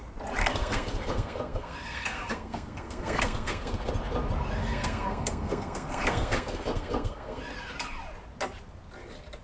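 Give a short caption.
Gravely walk-behind lawn mower's engine being pull-started.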